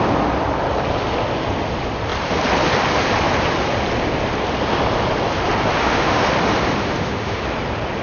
Kanding, Tamsui Dist., New Taipei City, Taiwan - at the seaside
at the seaside, Sound waves, Aircraft flying through
Zoom H2n MS+XY + H6 XY